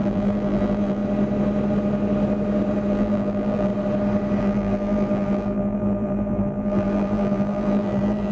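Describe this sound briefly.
Aircraft engine droning steadily in flight, heard from inside the cabin.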